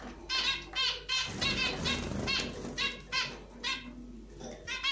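Young zebra finches giving short repeated calls, a dozen or so in quick clusters with a lull near the end, and a brief flutter of wings about one and a half seconds in.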